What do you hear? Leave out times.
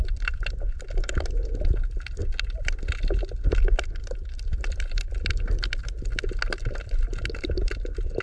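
Underwater sea ambience picked up by the camera: a steady low rumble of moving water with dense crackling clicks.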